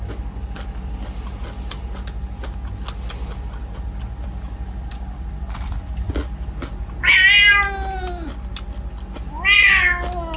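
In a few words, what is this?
cat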